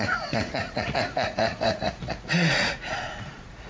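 A man laughing: a quick run of short chuckles, several a second, for about two seconds, then one louder, breathy burst of laughter.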